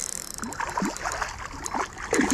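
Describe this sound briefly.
Water splashing in irregular bursts as a hooked trout thrashes and fights at the surface.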